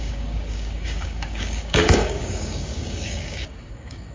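Two sharp knocks about a quarter second apart, around one and a half seconds in, over a low steady rumble that drops away a little before the end.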